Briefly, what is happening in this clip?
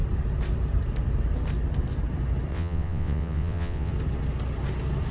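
Car engine idling, a steady low hum heard from inside the cabin while the car crawls at walking pace and comes to a stop.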